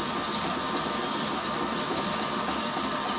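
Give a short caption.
Electric stand mixer running steadily at speed, whipping egg whites, the machine vibrating on an unsteady table.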